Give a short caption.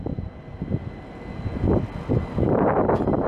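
AnsaldoBreda Sirio low-floor trams running on street track, with rolling rumble and clatter from the wheels on the rails.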